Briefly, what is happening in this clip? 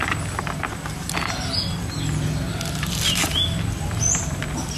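Fresh spinach leaves being cut by hand with a small knife, giving irregular crisp snaps and leafy rustles. Short high bird chirps sound now and then in the background.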